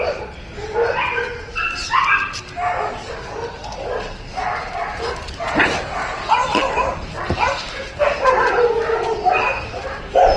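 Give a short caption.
Several small dogs barking in rough play, with many short calls scattered through the whole stretch.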